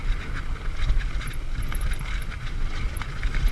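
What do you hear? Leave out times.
Mountain bike rolling along a dirt singletrack, with steady tyre noise and short rattles of the bike over bumps. Wind buffets the microphone.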